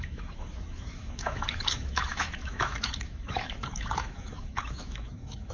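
Soapy water sloshing and splashing in a sink as hands scrub a baby monkey, a quick run of splashes through the middle.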